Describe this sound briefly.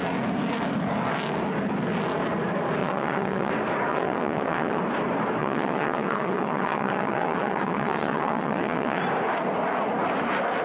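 A military fighter jet flying an aerobatic display, its jet engine noise continuous. The noise turns sharply brighter and hissier.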